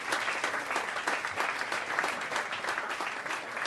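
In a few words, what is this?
applause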